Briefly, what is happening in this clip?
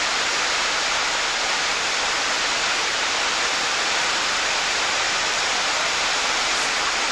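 Water pouring over a low weir into a churning pool: a steady, unbroken rush of white water.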